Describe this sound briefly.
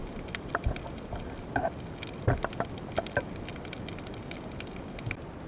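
Underwater sound.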